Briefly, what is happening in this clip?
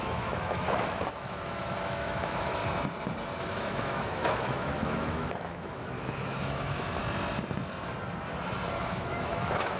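Fireworks and firecrackers going off: scattered bangs and pops at irregular intervals over a steady din.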